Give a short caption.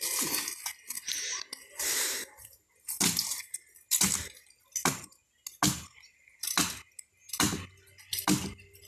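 Hand chopping into a small tree trunk with a bladed tool.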